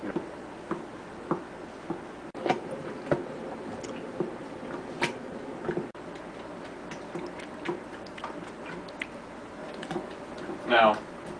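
Wooden spoon stirring wet fruit mash and sugar in a large glass jar, with irregular clicks and taps as the spoon knocks against the glass. A short voice sound comes near the end.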